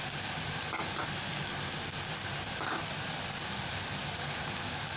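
Onions, tomatoes and curry leaves frying in oil in a steel pan: a steady sizzle, broken by a few short knocks, two about a second in, one about three seconds in and one near the end.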